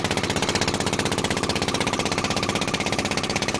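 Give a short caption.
Boat engine running steadily under way, with a rapid, even pulsing beat.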